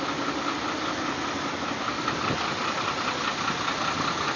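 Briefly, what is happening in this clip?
Diesel truck engine idling with a fast, even pulsing beat.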